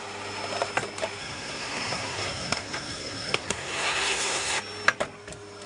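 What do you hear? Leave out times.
Vacuum cleaner running steadily on its lowest setting.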